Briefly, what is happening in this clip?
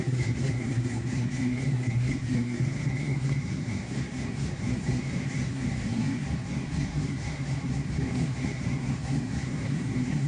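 Car engine idling steadily, with a steady high tone above the low engine hum.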